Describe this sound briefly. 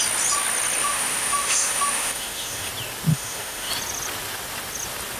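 Insects droning and chirping.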